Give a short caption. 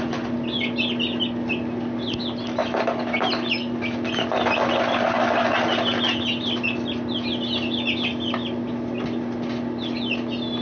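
Young chicks peeping in short, repeated high chirps, while a chick dust-bathes in fine sand and dirt.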